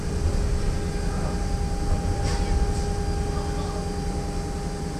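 Steady low rumble with a constant electrical hum inside the Antonov An-225's cockpit, from the parked aircraft's powered-up systems.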